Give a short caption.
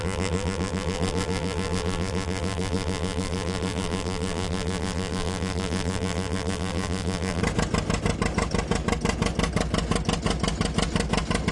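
1943 John Deere B's two-cylinder engine running steadily under load as the tractor pulls down the track, with a fast, even exhaust beat.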